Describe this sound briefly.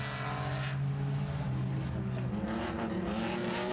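Several speedway saloon cars racing on a dirt oval, their engines rising and falling in pitch as they accelerate, lift off and pass.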